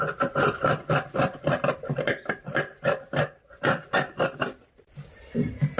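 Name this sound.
scissors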